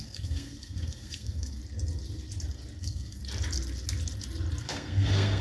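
Wet squelching and dripping as raw chicken pieces are rubbed with a cut lemon over a stainless steel sink, with a few sharper wet clicks in the second half as pieces are dropped back into the bowl. A steady low hum runs underneath.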